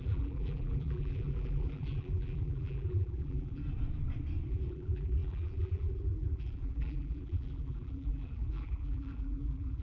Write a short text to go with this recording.
metallic fence quarding falloow deers territory. a pair of diy contact microphones.